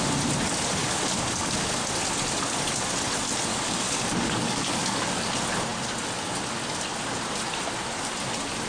School yard
Passing Rainstorm- classified as Severe storm with wind gusts of 50 knts.
Recording made under shelter as storm passes and winds are decreasing.
Note wind gusts
FL, USA, 15 June 2014, ~15:00